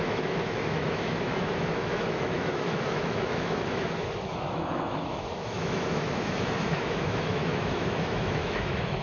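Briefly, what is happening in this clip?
New York City Subway train running along an underground station platform and pulling away.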